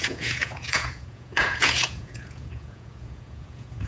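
Several faint, sharp ticks and taps over about two seconds as a pointed craft tool picks small adhesive enamel pebbles off their backing sheet and presses them onto a cardstock card.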